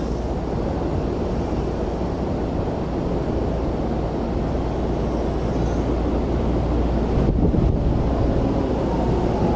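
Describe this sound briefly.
Electric subway train pulling into an underground platform and braking to a stop. Its motor whine falls steadily in pitch as it slows, over a constant low rumble and hum.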